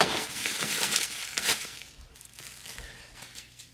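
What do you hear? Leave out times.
Bubble wrap crinkling as it is handled, in two long stretches.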